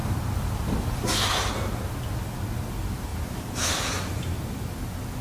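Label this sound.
breathing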